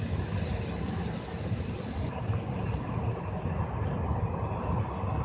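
Steady low hum and rush of air inside the cabin of a parked CRJ700 regional jet, its air-conditioning and onboard systems running before engine start.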